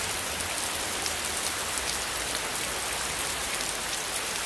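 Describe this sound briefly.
Steady, faint hiss of recording background noise, with a few faint clicks scattered through it.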